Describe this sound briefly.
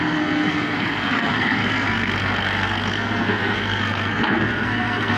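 JCB tracked excavator's diesel engine running steadily as the boom and bucket work in sand, its tone shifting with the hydraulic load.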